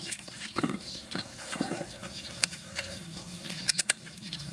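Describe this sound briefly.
Scattered metallic clicks and taps of an open-end wrench on the clamp-bolt nuts of a submersible water pump's housing, over a steady low hum.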